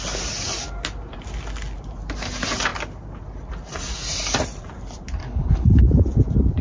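Kinesiology tape being peeled off its paper backing and pulled around the handle of a mini carpet kicker: three rasping pulls of a second or less each. Near the end comes a louder patch of low thumping handling noise.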